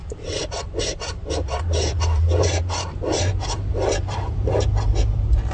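Scratch-off lottery ticket being scraped with a small round scratcher, a quick run of short rasping strokes, about two to three a second, rubbing off the scratch coating.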